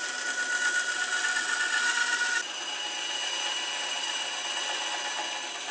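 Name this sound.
bandsaw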